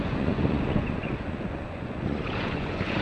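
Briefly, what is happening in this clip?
Wind buffeting the microphone over small waves washing on a sandy beach.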